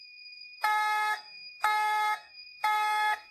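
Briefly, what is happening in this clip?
Fire alarm horn sounding the temporal code 3 pattern.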